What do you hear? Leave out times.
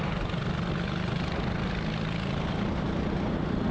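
Onboard sound of an 18 hp super kart's engine running hard at speed through a lap: a loud, steady engine drone.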